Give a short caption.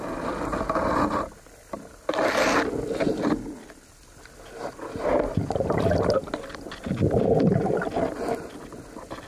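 Muffled underwater water noise as a spearfisher swims with a camera below the surface: irregular swishing swells of water moving past the housing.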